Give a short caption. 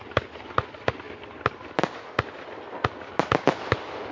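Fireworks display.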